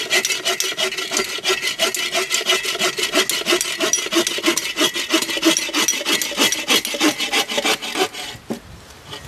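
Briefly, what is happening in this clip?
Hand saw cutting through a dry, dead branch in quick, even back-and-forth strokes.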